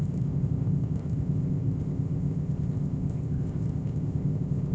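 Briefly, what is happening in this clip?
Steady low cabin noise inside an Airbus A330-223 climbing after takeoff: its Pratt & Whitney PW4000 engines and the airflow make an even roar with no change in level.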